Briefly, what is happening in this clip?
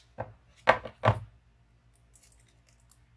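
Unboxing handling of a cardboard iPhone box and the phone: a run of short scrapes and taps as the phone is lifted out.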